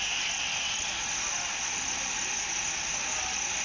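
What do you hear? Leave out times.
Steady, high-pitched pulsing chorus of insects.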